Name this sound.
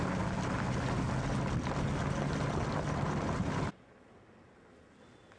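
car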